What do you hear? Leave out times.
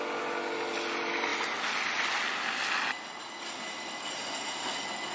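Electric streetcar and road traffic on a wet street: a hum of several steady pitches.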